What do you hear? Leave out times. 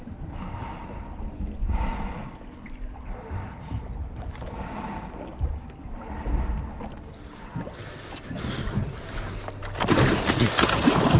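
Low wind and water noise around the boat.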